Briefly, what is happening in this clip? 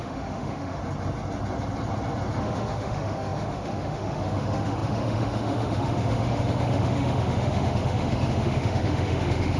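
British Rail Class 03 diesel shunter's Gardner eight-cylinder engine working hard as it pulls away with a train of coaches.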